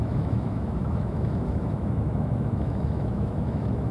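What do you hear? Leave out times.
Steady low drone of ship diesel engines, from a bulk carrier and its escorting harbour tug under way.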